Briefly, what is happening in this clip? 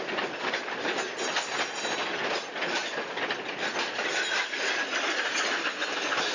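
Loaded narrow-gauge coal mine cars rolling past in a long string, their wheels clattering and clanking steadily over the track.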